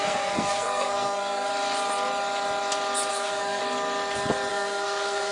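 Microwave oven running: a steady electrical hum-buzz with a few faint ticks.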